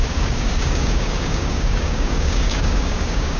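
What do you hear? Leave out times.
Thunderstorm.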